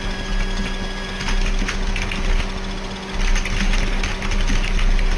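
Computer keyboard being typed on: runs of quick key clicks starting about one and a half seconds in, over a steady low electrical hum.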